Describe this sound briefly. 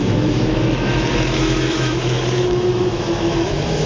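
A field of IMSA Continental Tire Challenge sports cars running together past the track, several engines heard at once as a steady, layered drone.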